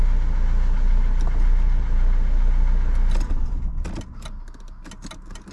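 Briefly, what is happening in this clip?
Renault 1.5 dCi diesel engine idling steadily after a timing-belt change, left running to warm up for bleeding air from the cooling system.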